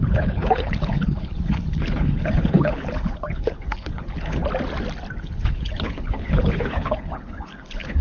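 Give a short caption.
Canoe paddled across calm lake water: paddle dips with water splashing and trickling against the hull, over a low rumble that swells and fades.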